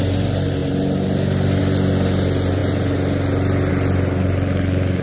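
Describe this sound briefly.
Walk-behind gas lawn mower's small engine running steadily while cutting grass.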